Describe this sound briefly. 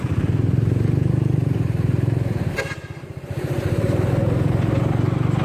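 Motorcycle ridden through city traffic.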